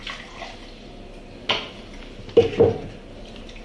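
Clinks and knocks of a French press with a glass carafe being handled: one sharp clink a little under two seconds in, then two knocks close together just under a second later, each with a short ring.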